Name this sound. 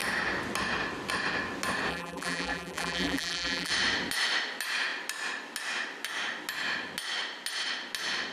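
hammer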